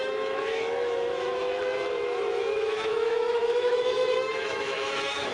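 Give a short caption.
Several mini sprint cars racing on a dirt oval, their engines running at high revs in a steady whine that rises and falls as they go around.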